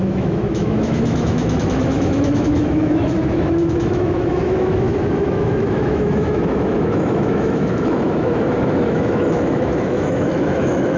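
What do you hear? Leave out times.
Metro train pulling out of a station, heard from inside the car.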